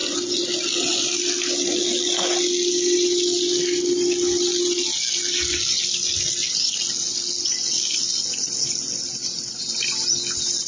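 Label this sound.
hose water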